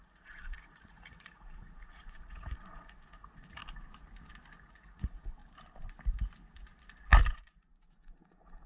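Underwater ambience picked up by a diver's camera: a steady faint crackling with a few soft low bumps, and one sharp loud knock about seven seconds in.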